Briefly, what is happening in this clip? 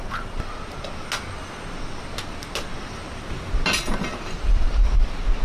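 Eggshell cracking and crackling in the fingers as a whole egg is broken open by hand: a few light, sharp cracks.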